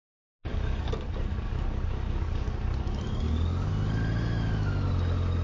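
1991 Kawasaki Voyager's four-cylinder engine, starting abruptly just under a second in and running at low speed; its pitch rises and then falls back as the motorcycle rolls across the lot.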